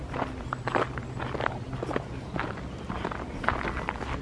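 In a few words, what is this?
footsteps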